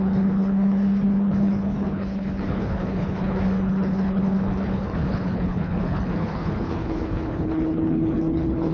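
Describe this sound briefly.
Honda CBR600RR's inline-four engine running under way.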